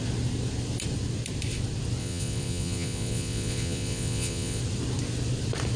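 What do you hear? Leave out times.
Vintage hawkbill pocket knife and a steel rule being handled.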